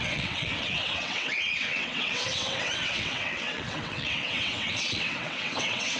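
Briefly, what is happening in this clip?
Small parrots in an aviary, cockatiels among them, chirping and squawking in quick, overlapping calls, with a few louder calls standing out.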